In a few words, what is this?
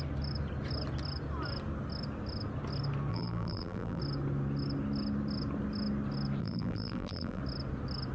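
insect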